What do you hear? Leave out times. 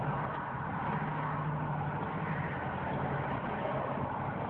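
A car driving, heard from inside.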